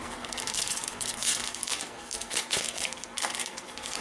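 A trading-card pack wrapper being torn open and handled: a run of crinkling, crackling rustles with a few sharp clicks, starting about a second in and dying down near the end.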